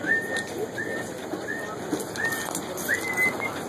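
A bird calling: a series of about six short, high whistled notes, each rising and then held briefly, roughly one every two-thirds of a second.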